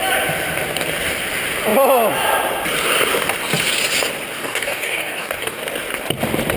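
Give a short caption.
Ice hockey skate blades scraping and gliding on the rink ice.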